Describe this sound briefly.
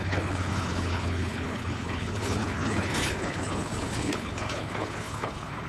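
Kobelco crawler excavator's diesel engine running steadily with a deep hum, with a few sharp clicks.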